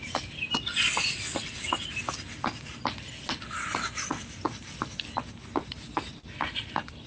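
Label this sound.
footsteps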